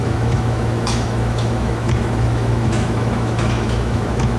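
Close-miked mouth sounds of a man eating kabsa rice and meat by hand: irregular wet chewing clicks and lip smacks, about two a second, over a steady low hum.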